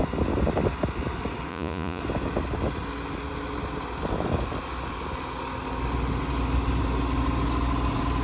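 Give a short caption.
Sutphen SL100 aerial ladder fire truck's diesel engine running as the truck drives slowly past and turns.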